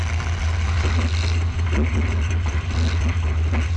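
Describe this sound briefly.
Demolition derby car's engine running loud and close, a heavy steady drone with its pitch wavering as the revs rise and fall.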